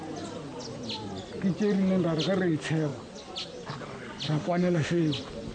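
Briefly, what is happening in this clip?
Men's voices talking in phrases, words the recogniser did not catch, with short high bird chirps over them.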